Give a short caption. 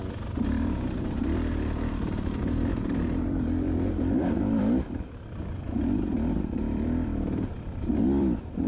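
Dirt bike engine running under varying throttle while riding, its pitch rising and falling.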